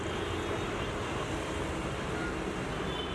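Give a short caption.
Steady low rumble of an approaching diesel locomotive, with faint voices of people close by.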